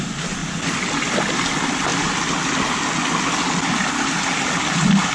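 Shallow creek trickling over rocks, a steady watery rush, with a few footsteps on the dirt trail and a low thump near the end.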